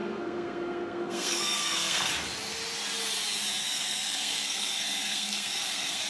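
Handheld angle grinder with an abrasive disc grinding the steel body of a 1967 Volkswagen Beetle, stripping old paint and rust. It comes in about a second in as a steady high whine over a grinding hiss.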